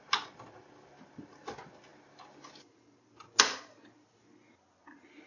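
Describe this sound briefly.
Irregular clicks and knocks of cable connectors being handled and plugged onto a desktop PC motherboard inside its metal case, a dozen or more separate sharp taps with short pauses between them.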